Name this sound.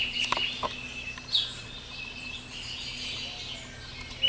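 songbirds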